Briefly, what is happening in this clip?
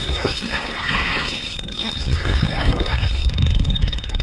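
Fishing reel being reeled in, its gears whirring.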